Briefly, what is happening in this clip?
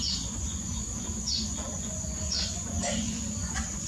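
Steady high-pitched insect drone.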